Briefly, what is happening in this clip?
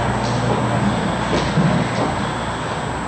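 Two people grappling on martial-arts mats: gi cloth rustling and bodies shifting and scuffing on the mat over a steady hiss, with a couple of light knocks.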